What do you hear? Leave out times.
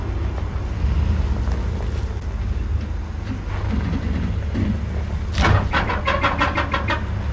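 Ford Raptor pickup's engine running steadily under load as the truck strains on a chain against a stump that does not budge.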